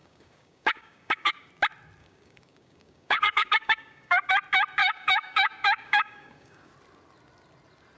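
Hen turkey calling made by mouth, close and loud: four sharp clucking notes about half a second in, then a fast run of about fifteen yelps from about two and a half to five and a half seconds in. It is a call meant to work up a hen that has a tom with her.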